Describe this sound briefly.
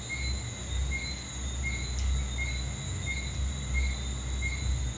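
Insects chirping.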